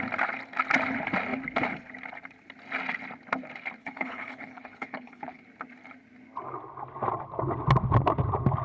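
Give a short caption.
Water sloshing and splashing against a stand-up paddleboard, close to the board, with the splash of paddle strokes coming unevenly throughout.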